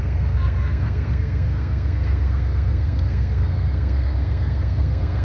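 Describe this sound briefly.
A steady low rumble, with people talking faintly in the background.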